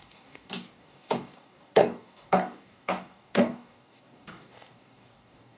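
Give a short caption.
A plastic Buzz Lightyear action figure knocked against a hollow tabletop again and again.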